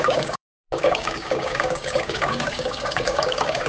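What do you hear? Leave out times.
A small submersible fountain pump sends a column of water up that splashes back into a basin of water.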